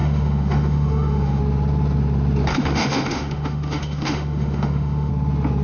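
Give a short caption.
Kubota mini excavator's diesel engine running steadily.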